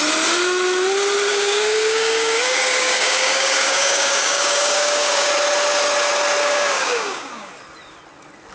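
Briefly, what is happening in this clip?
Four 70 mm eleven-blade electric ducted fans whine, their pitch rising and falling as the throttle is worked.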